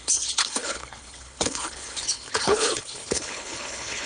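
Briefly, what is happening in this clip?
Steel spatula stirring and scraping a meat curry in a steel wok, giving irregular metal clinks and scrapes, with the masala sizzling in bursts as it fries.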